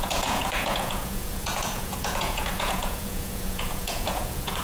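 Computer keyboard being typed on: short irregular runs of key clicks, over a faint steady hum.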